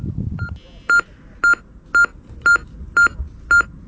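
Medical patient monitor beeping with each pulse, short beeps at one steady pitch about two a second, tracking a fast heart rate of roughly 110 to 115 a minute. The beeps are faint for the first second, then much louder.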